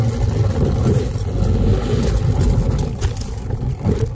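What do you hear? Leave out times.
Custom 52-volt, 1800-watt electric mini scrambler being ridden: its chain-driven drivetrain whines, rising and falling in pitch with speed, over steady chain and tyre noise.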